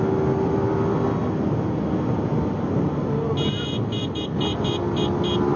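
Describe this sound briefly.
Yamaha R15 V3's 155 cc single-cylinder engine running steadily at cruising speed, with a constant rush of wind and road noise.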